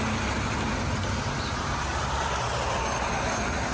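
Road traffic on the street alongside: a steady rumble of engines and tyres.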